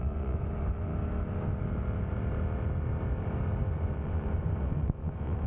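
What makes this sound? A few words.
motorcycle engine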